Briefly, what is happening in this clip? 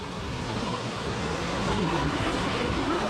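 Sea surf washing steadily, with wind buffeting the microphone.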